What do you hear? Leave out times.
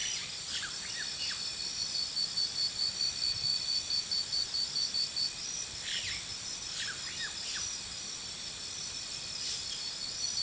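Insects trilling outdoors.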